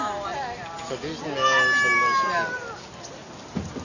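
Voices talking, then a loud, drawn-out vocal call whose pitch slowly falls, lasting about a second, with a short thump near the end.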